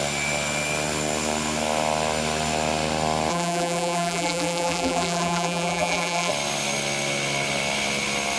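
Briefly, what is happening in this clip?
Cessna Grand Caravan's single Pratt & Whitney PT6A turboprop running: a steady high turbine whine over the propeller's even, many-toned hum, its pitch shifting as the power changes.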